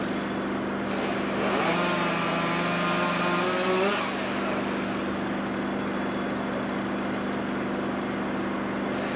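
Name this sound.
chainsaw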